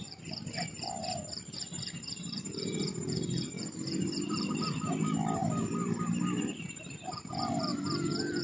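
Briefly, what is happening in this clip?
A mix of birds calling.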